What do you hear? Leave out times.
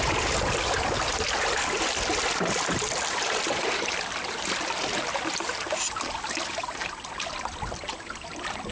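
Water trickling and lapping against the hull of a small poplar-plywood proa under sail.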